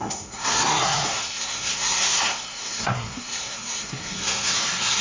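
A shiny plastic bread bag rustling and crinkling as it is handled, with one sharp knock about two and a half seconds in.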